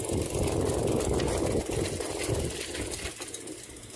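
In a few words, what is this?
rooster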